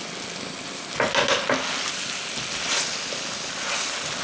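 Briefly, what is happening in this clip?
Cream sauce sizzling and bubbling quietly in a metal frying pan.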